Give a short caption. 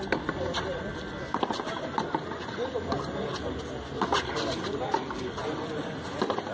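A frontón ball smacking off the concrete front wall and floor and being struck by the players during a rally.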